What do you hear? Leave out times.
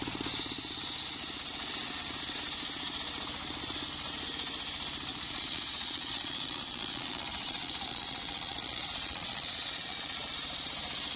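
Engine-driven homemade circular saw bench running steadily.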